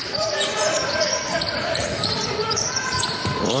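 Arena sound of a basketball game: a ball being dribbled on the hardwood court in short irregular bounces over a steady background of faint voices in the hall.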